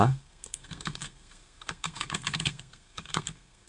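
Computer keyboard being typed on: a short run of irregular keystrokes lasting about three seconds, as a single short word is typed in.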